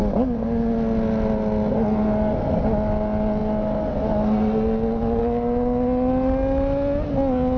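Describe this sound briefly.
2019 Yamaha R6's inline-four engine, breathing through an Austin Racing aftermarket exhaust, running at steady cruising revs under way. Its note slowly rises and falls with the throttle.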